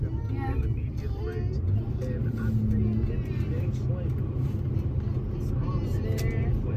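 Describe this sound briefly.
Steady road and engine rumble inside a moving car's cabin.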